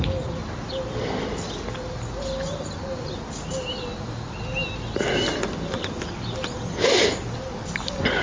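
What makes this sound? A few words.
bird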